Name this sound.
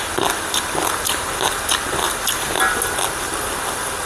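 chewing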